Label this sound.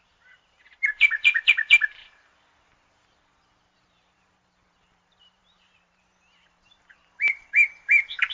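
bird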